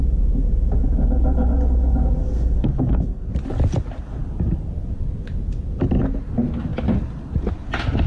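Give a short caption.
Power and network cables being plugged into the back of a Synology DS416 NAS.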